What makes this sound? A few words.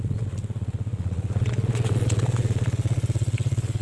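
engine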